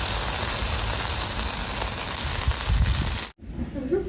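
Coconut-rice batter sizzling in the cups of a cast-iron khanom krok pan, a steady frying hiss that cuts off suddenly about three and a half seconds in, leaving a much quieter background.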